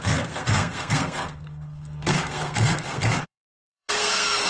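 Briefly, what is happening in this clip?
Japanese pull saw cutting wood in quick, even strokes, flush-trimming a plinth edge, with one short pause. After a brief break, a belt sander runs steadily with a whining tone, smoothing the cut flush.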